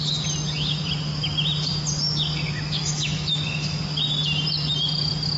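Outdoor nature ambience: small birds chirping and twittering in many short notes over a steady high-pitched insect trill and a low steady hum, fading in at the start.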